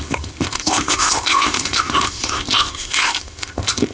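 Close-miked chewing of crunchy food: a rapid, irregular run of crisp crunches and bites, loudest around the middle and a little after three seconds.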